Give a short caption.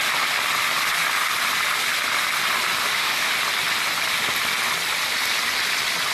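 Raw chicken leg pieces deep-frying in hot oil in a wok, a steady, dense sizzle with fine crackle, the oil bubbling hard around the freshly added meat.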